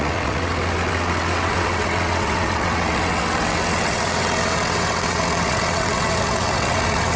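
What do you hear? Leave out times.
Cummins diesel engine idling steadily, heard through its 5-inch exhaust with a 4-inch downpipe.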